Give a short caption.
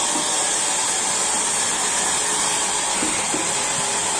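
Large sawmill band saw running steadily: a continuous machine noise with a high hiss that does not change.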